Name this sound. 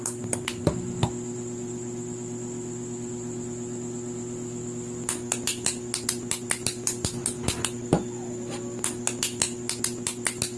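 plastic bricks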